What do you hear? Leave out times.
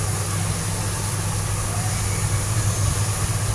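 A steady low hum runs underneath, with a few faint, short clicks of metal tweezers working on a phone's circuit board and parts.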